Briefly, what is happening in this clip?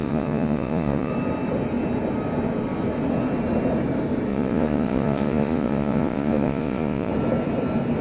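London Underground S8 Stock train running at speed, heard from inside the carriage.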